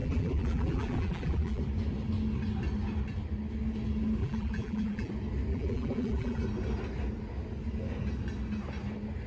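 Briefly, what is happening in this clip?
Loaded coal hopper cars of a freight train rolling past, a steady rumble of steel wheels on rail with a continual clatter of clicks.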